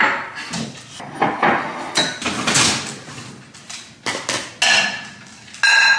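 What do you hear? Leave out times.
Dishes and glasses clinking and knocking against each other and the cabinet shelves as they are moved around, a long series of separate clinks and clunks with short pauses.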